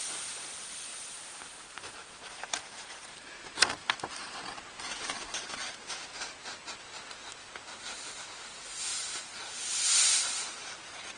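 Magnetite powder poured into a teacup around a graphite crucible, hissing as it slides off a sheet of paper. The hiss comes at the start and again, louder, near the end, with light clicks and paper handling between.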